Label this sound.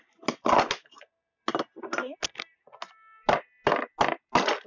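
pen on ice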